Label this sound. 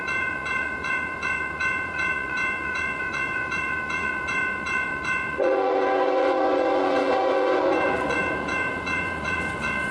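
freight train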